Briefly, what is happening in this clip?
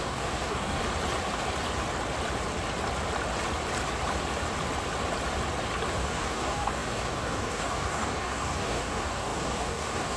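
Shallow creek water rushing and splashing over a rock ledge in a small riffle, a steady, unbroken rush.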